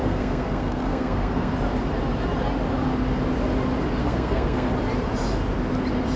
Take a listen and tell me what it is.
Soundscapes > Urban
Busy Railway Station - London
Busy railway station main area. Recorded in a national rail station in London. Featuring voices, ambient engines, slight wind, beeps from TFL card readers, people walking by.
London, field-recording, station, people, city, train, ambience, busy